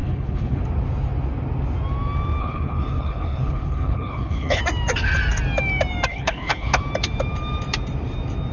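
Road rumble inside a moving car, with a siren wailing slowly up and down in pitch from about one and a half seconds in. About halfway through, a run of sharp clicks starts, roughly three a second.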